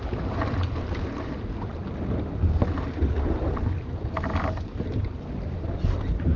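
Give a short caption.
Wind buffeting the microphone and water rushing and slapping along the hull of a small sailboat under way. There are short splashes now and then over a steady low rumble.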